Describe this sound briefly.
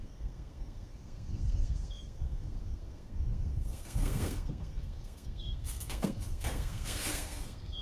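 Outdoor ambience of birds chirping and a steady high insect buzz.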